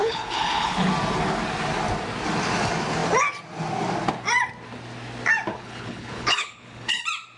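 Plastic wheels of a toddler's push-along ride-on toy car rolling over a tile floor, then a string of short high squeaks about once a second, with a quick cluster of them near the end.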